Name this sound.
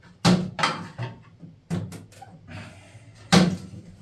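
toilet seat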